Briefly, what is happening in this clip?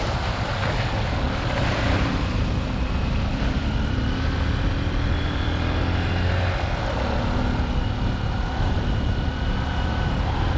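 Motorcycle engine running steadily while riding, with wind buffeting the microphone.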